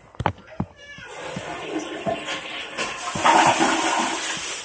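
Toilet flushing: a few sharp knocks and clicks, then rushing water that builds, peaks and dies away near the end.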